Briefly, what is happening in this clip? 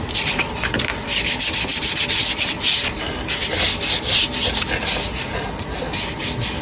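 Hand sanding with a folded sheet of sandpaper: quick back-and-forth scratching strokes over a small flat piece, roughing up its surface for fresh flocking.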